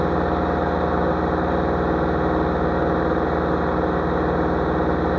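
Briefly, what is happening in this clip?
Single-engine light aircraft's piston engine and propeller droning steadily in flight.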